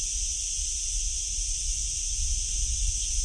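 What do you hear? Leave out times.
Chorus of cicadas buzzing steadily at a high pitch.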